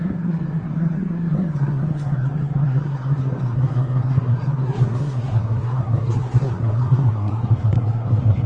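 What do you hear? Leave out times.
A steady low mechanical rumble, like a motor running nearby.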